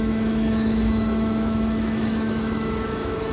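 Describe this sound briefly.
Hydraulic power pack of a scrap metal baler running.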